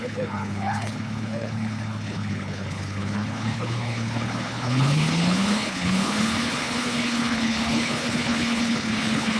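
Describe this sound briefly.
Nissan Patrol 4x4's engine working under load as it crawls up a rutted rocky track.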